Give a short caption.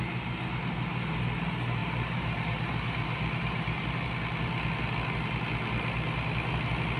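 Diesel tractor engines, a red Massey Ferguson and an orange Fiat, running under load as they tow a heavily loaded sugarcane trolley.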